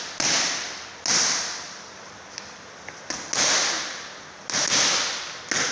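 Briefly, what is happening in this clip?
Boxing gloves smacking into focus mitts in short combinations of one to three punches, about nine sharp smacks in all, each trailing off in a brief hiss.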